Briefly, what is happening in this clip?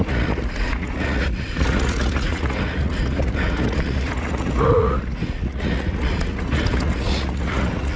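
Mountain bike ridden fast down a dirt trail: steady wind rush on the camera microphone.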